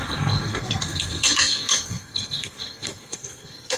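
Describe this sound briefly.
A cat chewing and eating from a plate.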